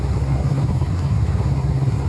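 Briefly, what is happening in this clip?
Jodel D195 light aircraft's propeller engine heard from inside the cockpit, a steady low drone on final approach to the runway.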